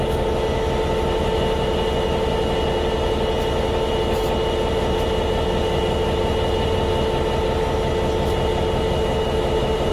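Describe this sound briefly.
EMD 12-710G3C-EC twelve-cylinder two-stroke diesel prime mover of an F59PHI locomotive idling steadily: a fast low pulse under a constant whine.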